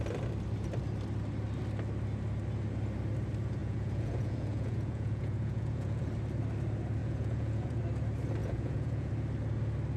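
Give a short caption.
A small motorhome's engine running at a steady cruise, heard from inside the cab, with a steady hum under even road and rain noise.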